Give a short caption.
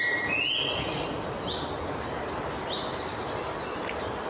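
Outdoor woodland ambience: birds calling.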